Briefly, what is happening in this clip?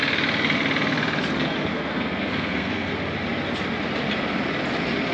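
Steady engine noise of a nearby vehicle.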